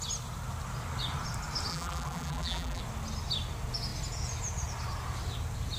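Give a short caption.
Small birds chirping repeatedly in short, high notes over a low steady rumble.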